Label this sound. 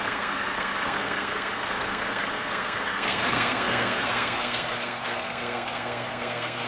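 van engine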